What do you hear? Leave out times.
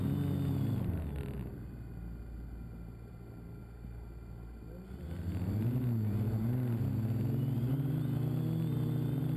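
Multicopter's brushless motors and propellers heard from a camera mounted on the craft.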